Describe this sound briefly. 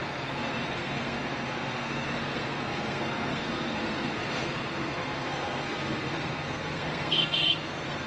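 A John Deere excavator's diesel engine runs steadily at a demolition site.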